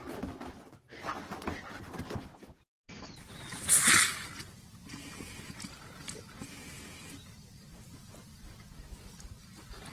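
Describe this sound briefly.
A puppy whimpering.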